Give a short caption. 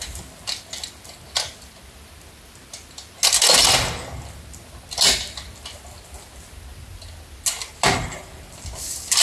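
A 2-ton chain fall worked by hand.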